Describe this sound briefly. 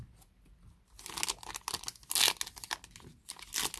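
Foil trading-card pack wrapper being torn open and crinkled.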